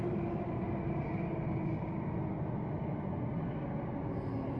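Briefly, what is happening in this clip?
Singapore MRT train heard from inside the carriage, running through a tunnel with a loud rumble and a motor whine that falls slowly in pitch. The sound eases off as the train slows for a station.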